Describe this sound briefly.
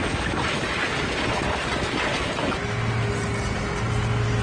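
Tractor engine running under load as it pulls a five-furrow reversible plough through stubble, with irregular crackling and clatter.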